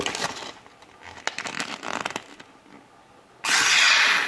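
Light rustling of a paper leaflet, then near the end about a second of loud, even hiss as a Kyocera ceramic kitchen knife slices through the paper, a test of the blade's sharpness.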